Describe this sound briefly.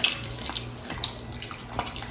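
A dog nosing through a platter of dry hay and chewing the food hidden in it: scattered crisp rustles, crunches and wet mouth smacks, over a steady low hum.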